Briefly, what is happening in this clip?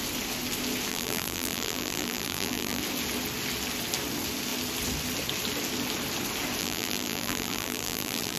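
Steady thunderstorm rain falling: an even hiss of rain with scattered drip ticks.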